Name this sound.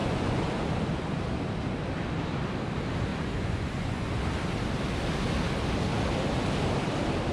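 waves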